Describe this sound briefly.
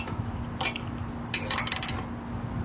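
Hand ratchet wrench clicking in short bursts, stroke after stroke, as it tightens a lock nut onto a bolt, with brief pauses between strokes.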